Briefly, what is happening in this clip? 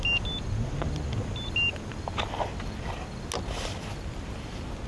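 Handling of a spinning rod and reel on a kayak.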